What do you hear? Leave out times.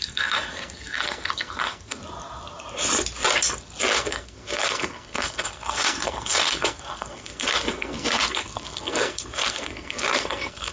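Someone eating kimchi.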